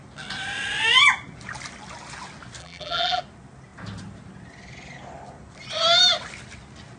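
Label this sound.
owl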